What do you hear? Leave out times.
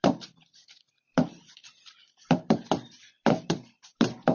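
Wooden hand tampers, heavy log rammers with handles, being dropped again and again onto loose soil to compact it, several worked at once.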